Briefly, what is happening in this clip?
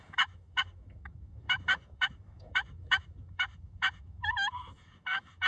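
Hand-held friction turkey call (pot call) worked with a striker, imitating a hen turkey.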